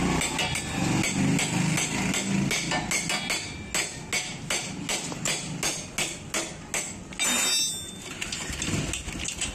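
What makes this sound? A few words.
hammer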